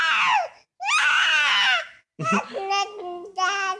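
Baby vocalising in about three long, high-pitched cry-like wails, each sliding down in pitch toward its end.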